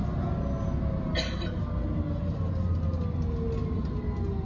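TransBus Trident double-decker bus heard from inside the saloon while under way: the Cummins ISCe engine and Voith DIWA driveline give a heavy low drone with a thin whine that slowly falls in pitch. One brief sharp rattle comes about one and a half seconds in.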